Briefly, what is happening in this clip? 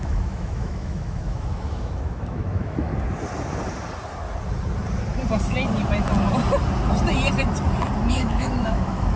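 Car road and engine rumble heard from inside the cabin while driving through a road tunnel.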